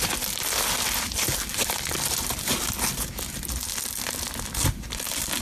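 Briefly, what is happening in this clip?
Clear-base slime packed with bingsu beads being squished, stretched and folded by hand.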